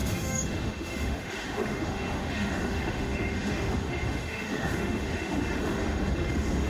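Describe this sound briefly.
Double-stack intermodal freight train's container well cars rolling past at close range: a steady, loud rumble of steel wheels on rail with clatter over the joints, plus a faint steady high whine over it.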